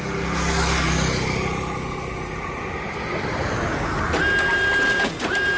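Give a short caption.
A motorcycle passing on the road.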